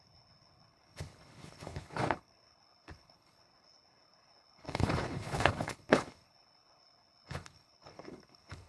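Footsteps and the rustle of clothing and gear in short scattered bursts, busiest and loudest about four and a half to six seconds in, over a thin steady high-pitched tone.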